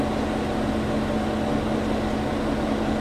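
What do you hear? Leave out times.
Inside a KTR8000 diesel railcar standing at a platform with its engine idling in a steady hum.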